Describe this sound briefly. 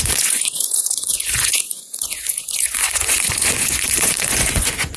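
A dried, papery seed capsule of a vining flower being broken open and crumbled between fingers: faint crackling and crinkling.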